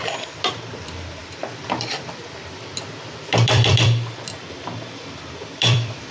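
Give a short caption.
Metal ladle stirring thick khichuri in an aluminium pot, scraping and clinking against the pot's sides.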